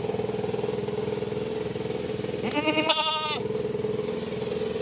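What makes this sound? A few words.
goat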